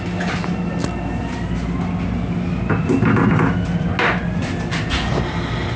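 Plastic toilet seat in an M7 railcar restroom being lowered onto the stainless-steel bowl, clattering and knocking, with one sharp knock as it comes down. Underneath runs the steady rumble of the moving train, with a faint whine that rises slowly in pitch.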